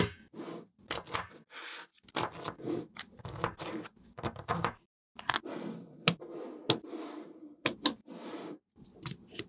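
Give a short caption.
Small metal magnetic balls clicking and clattering as they are snapped together and pressed into place, mostly single sharp clicks.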